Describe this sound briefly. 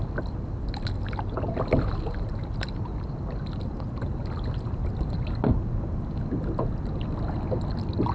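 Water sloshing and splashing against the hull of a moving kayak, in irregular splashes over a steady wash.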